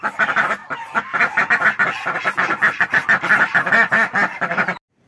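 A group of ducks quacking rapidly and continuously, calls overlapping, until the sound cuts off abruptly about four and a half seconds in.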